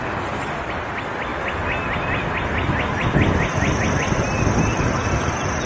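Northern mockingbird singing: a few short whistled notes, then a fast run of repeated notes, about seven a second, for roughly two seconds. A long, thin, high trill starts in the second half.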